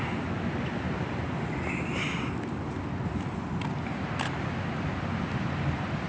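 Steady low rumble of outdoor city background noise, with a faint click about four and a half seconds in.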